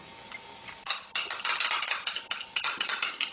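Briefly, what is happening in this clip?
A few light clinks of a spoon against tableware, the last one ringing briefly.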